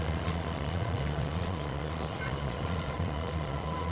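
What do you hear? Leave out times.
GE CC206 diesel-electric locomotive heard from inside its cab while hauling a train.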